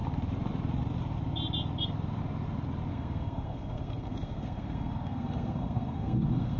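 Yamaha R15 V3's single-cylinder engine running steadily while ridden slowly off-road, a low rumble, with a brief louder burst a little after six seconds in.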